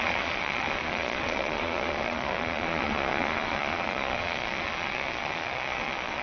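Boeing 757's twin jet engines running at high power as the airliner rolls away down the runway: a steady rushing sound that slowly fades.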